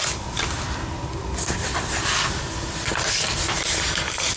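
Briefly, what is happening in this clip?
Sticker sheets and paper rustling and crinkling as stickers are peeled from their backing and pressed onto notebook pages, with scattered light taps and clicks.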